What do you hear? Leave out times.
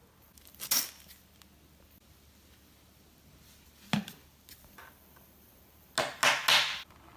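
A few sharp knocks and clicks from objects being handled.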